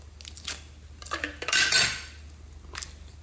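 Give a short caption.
Plastic lollipop-shaped slime containers being handled and opened over a glass bowl: scattered sharp clicks and taps of hard plastic. There are four louder short scraping, squelching bursts as slime is pushed out of the containers.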